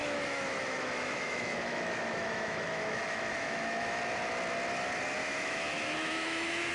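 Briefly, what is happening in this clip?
A racing sportbike's engine running hard and continuously, its pitch rising and falling with throttle and gear changes.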